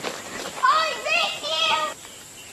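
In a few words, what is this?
child voice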